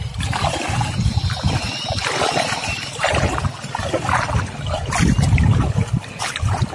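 Shallow river water sloshing and splashing around a person's legs as he wades, with irregular splashes.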